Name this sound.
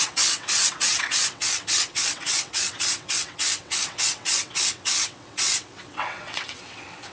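paint spray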